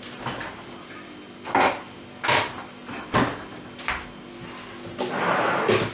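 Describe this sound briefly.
Off-camera kitchen clatter: about seven sharp knocks and clunks of things being handled and set down on a kitchen counter, with a short scraping rush between them.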